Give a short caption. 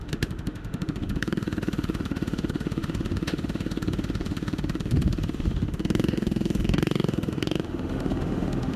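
A vehicle engine running at varying speed, its pitch repeatedly rising and falling, with wind rushing over a hood-mounted microphone.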